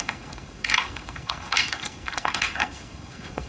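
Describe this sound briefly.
Small plastic model-kit parts clicking and tapping as they are handled and fitted onto the underside of the plastic model.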